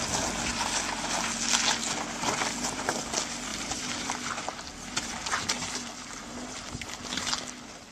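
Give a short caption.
Jeep Patriot crawling over a rocky dirt road.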